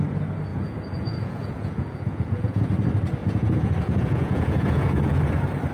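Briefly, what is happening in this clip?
Street traffic.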